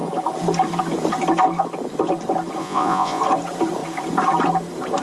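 Water rushing and sloshing continuously, with small splashes and clicks.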